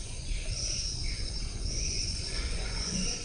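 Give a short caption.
Background chirping.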